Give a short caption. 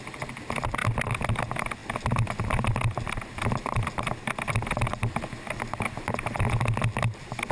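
Water spray and wind buffeting an action camera as a rider skims across the water behind a cable-ski tow line: a choppy, irregular rush of noise.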